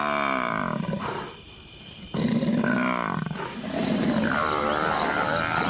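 Lions growling at a kill while a Cape buffalo bull bellows in distress under attack. The drawn-out bellows repeat several times, with a brief lull about a second in.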